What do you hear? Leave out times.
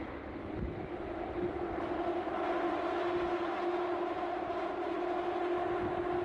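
London Underground Jubilee line 1996-stock train running through the tunnel: a loud, steady rumble.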